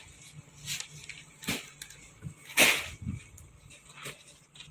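Empty plastic crates knocking and clattering as they are handled and loaded into the back of a van: a few short knocks, the loudest clatter about two and a half seconds in.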